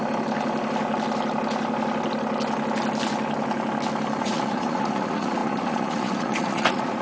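A boat's engine idling steadily. A single sharp click sounds about six and a half seconds in.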